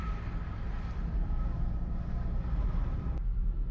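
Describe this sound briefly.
Car running, heard from inside the cabin.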